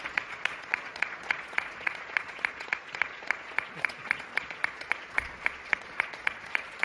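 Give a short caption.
Audience applauding.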